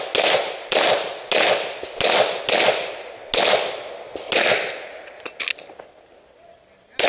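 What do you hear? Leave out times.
Rapid handgun fire.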